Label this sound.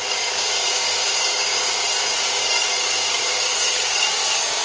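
dispenser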